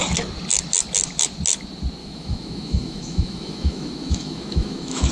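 Fishing reel drag clicking in short runs of sharp clicks, about five in quick succession half a second in and another run near the end, as a hooked carp pulls line off against it.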